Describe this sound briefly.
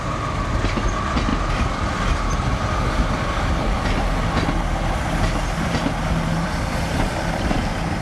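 Class 156 Super Sprinter diesel multiple unit running in slowly over pointwork: a steady low diesel rumble with wheels clicking over rail joints and points.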